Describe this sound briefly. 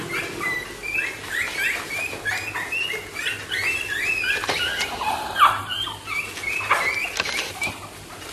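A litter of two-week-old puppies squeaking and whimpering: many short, high calls in quick succession.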